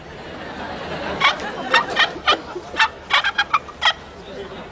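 A fowl-like bird's rapid run of short, sharp calls, about nine in under three seconds, starting about one and a half seconds in.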